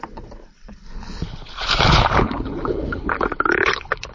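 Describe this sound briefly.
Water splashing and gurgling around a kayak in uneven bursts, as of someone getting into the sea.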